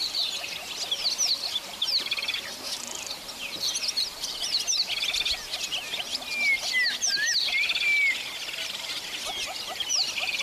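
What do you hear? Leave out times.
A chorus of many wild birds chirping and whistling over one another.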